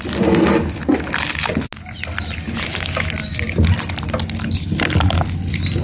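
Bare hands squishing and mashing very ripe peeled bananas in a glass bowl: a run of wet squelches and crackles, with a couple of duller knocks as the hand presses down on the bowl.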